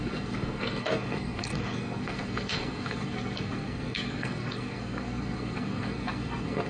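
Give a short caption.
Close-up eating sounds: scattered wet clicks and smacks of chewing, with gloved fingers mixing rice on a plate, over a low steady hum.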